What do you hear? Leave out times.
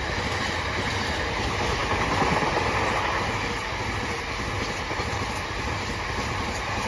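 Cement freight train's wagons rolling past behind a Class 66 diesel locomotive: a steady rumble of wheels on the rails with some clickety-clack.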